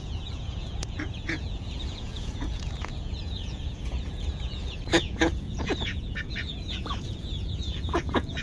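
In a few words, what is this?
chickens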